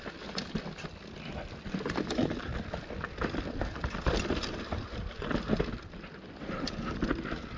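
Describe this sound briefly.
Mountain bike ridden down rough forest singletrack: steady tyre noise on dirt and roots, with frequent sharp knocks and rattles from the bike over bumps and a low rumble underneath.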